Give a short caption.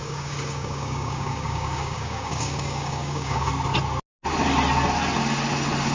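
Diesel engine of a JCB 3DX backhoe loader running steadily under work.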